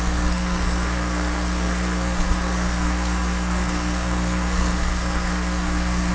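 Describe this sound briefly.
Steady electrical mains hum, a few fixed low tones over a faint hiss.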